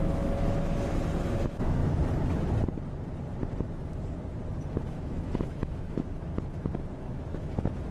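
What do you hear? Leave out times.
Bus engine running under way, heard from inside the cabin.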